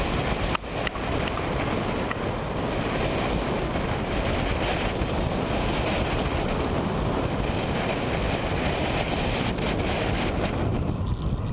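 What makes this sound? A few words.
wind noise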